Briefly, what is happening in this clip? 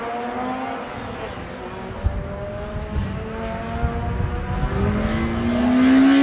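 Rally car engines on a closed special stage, revving up and down as they shift through the gears.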